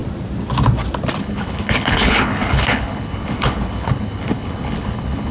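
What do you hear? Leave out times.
Light paper rustling and scattered sharp little ticks as die-cut cardstock flowers are handled and foam adhesive dots are peeled from their backing sheet and pressed on. The sounds come in short, separate bits.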